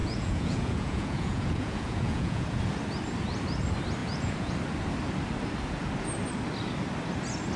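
Steady rush of a fast-flowing mountain river, with a small bird giving short high chirps in a few groups. A single click at the very end.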